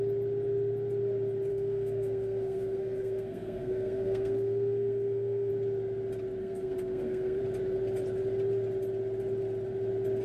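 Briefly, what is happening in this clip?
Kubota tractor's diesel engine running steadily with its front-mounted snowblower engaged and throwing snow, a steady high whine riding over the engine note.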